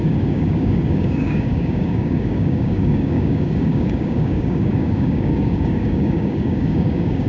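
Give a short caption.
Airbus A320 cabin noise during the descent to landing: a steady, loud low roar of the jet engines and the air rushing past the fuselage, with a faint constant high hum above it.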